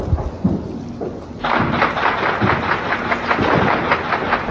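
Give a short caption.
Distant gunfire: a few scattered bangs.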